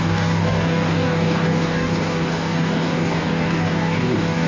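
A steady low mechanical hum with a faint higher tone above it, unchanging throughout.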